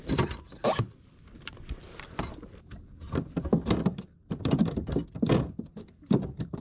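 Irregular knocks, thumps and rattles of handling on a plastic fishing kayak close to the microphone, as a bass is measured on a measuring board on the deck.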